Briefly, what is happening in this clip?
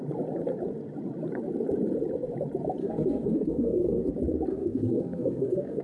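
Heard under water.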